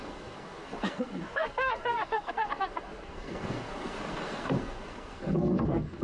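Water splashing and lapping around a small paddled wooden boat, with louder splashes about five and a half seconds in and again near the end. A quick run of high, rising-and-falling vocal calls comes about one and a half seconds in.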